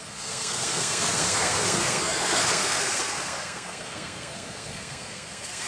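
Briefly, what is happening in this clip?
Black Sea waves breaking on the shore.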